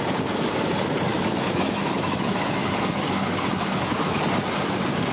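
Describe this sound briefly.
BMP-1 tracked infantry fighting vehicle driving off-road: its V6 diesel engine and tracks make a steady, dense, noisy sound.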